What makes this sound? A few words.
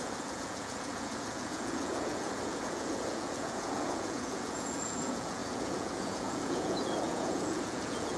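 electric train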